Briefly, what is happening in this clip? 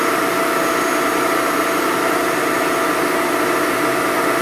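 Lagun vertical milling machine running steadily, a hum and whine of several steady tones over a mechanical hiss, as a flattening pass is taken across an aluminum panhead engine part.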